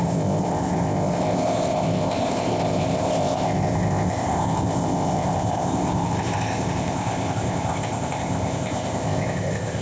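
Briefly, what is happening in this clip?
Kubota DC68G Harvesking crawler combine harvester running under load as it cuts and threshes a standing grain crop.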